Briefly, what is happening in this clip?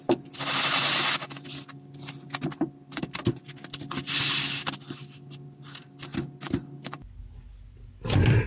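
Hands working on a workbench, gluing diorama landscape pieces in place.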